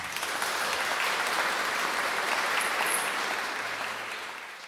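Audience applauding, fading out over the last second or so.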